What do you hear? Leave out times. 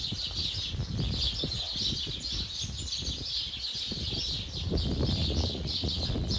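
Many small birds chirping densely and continuously, with an uneven low rumble underneath.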